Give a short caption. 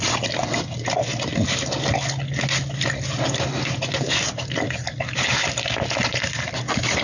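A dog eating wet food from a plastic tub: irregular licking, lapping and chewing smacks, with its muzzle knocking against the tub.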